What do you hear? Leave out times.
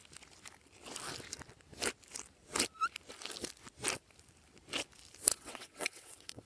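Hands squeezing, folding and stretching glossy slime with foam beads mixed in: irregular sticky clicks, pops and crackles, some sharper than others, with short pauses between handfuls.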